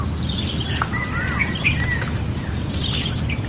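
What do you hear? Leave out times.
Outdoor ambience of insects and birds: a steady high-pitched insect drone.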